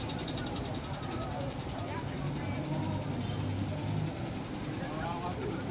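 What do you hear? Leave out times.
Busy city street: a steady hum of road traffic engines mixed with people's voices and chatter.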